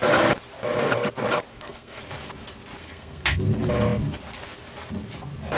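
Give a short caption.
Domestic sewing machine stitching a lining seam in short runs, starting and stopping about fifteen times, including backstitching in two spots.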